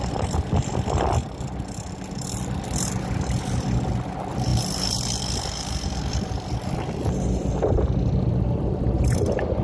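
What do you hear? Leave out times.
Heavy conventional fishing reel being cranked in bursts against a hooked shark, its gears clicking, over the steady low running of the boat's engine and bursts of wind hiss.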